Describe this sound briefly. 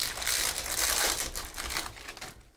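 Shiny plastic wrapper of a Panini Donruss basketball hobby pack crinkling and tearing as it is ripped open by hand.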